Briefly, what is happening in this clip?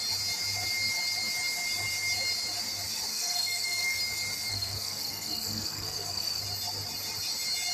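Large vertical band saw running and cutting through a laminate floating-floor plank: a steady high whine and hiss over a low hum.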